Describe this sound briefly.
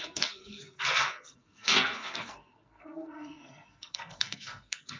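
Handling noise from fitting a chair armrest: bursts of rustling and small metallic clicks as screws and washers are set into the armrest bracket under the seat.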